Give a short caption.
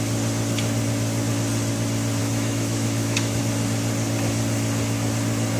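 Steady low electrical hum with a faint hiss, with a few faint light clicks scattered through it.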